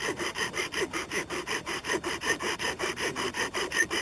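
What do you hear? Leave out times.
Bow drill fire-lighting: a wooden spindle spun back and forth by a cord bow, grinding into a wooden hearth board in a fast, even rhythm of rubbing squeaks that rise and fall with each stroke.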